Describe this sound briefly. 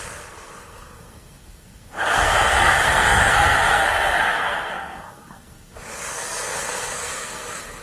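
A person breathing slowly and deeply from the abdomen: three long breaths, a faint one.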